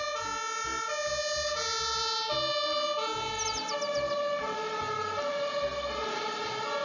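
Two-tone siren of a German fire-service turntable ladder truck on an emergency run, switching steadily back and forth between a higher and a lower note.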